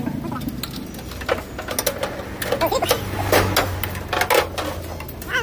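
Scattered sharp clicks and knocks at irregular intervals, the loudest two about a second apart in the second half, over a faint low hum.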